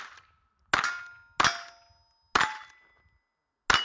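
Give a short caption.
Five .22 rimfire rifle shots at an uneven pace, each followed at once by the ringing clang of a hit on a steel target.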